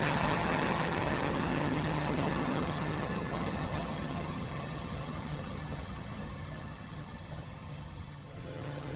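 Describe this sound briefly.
A GBRf Class 60 diesel locomotive's engine rumbling heavily as it hauls a freight train past.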